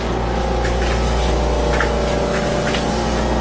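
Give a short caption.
Steady low hum of room background noise, with a few faint clicks.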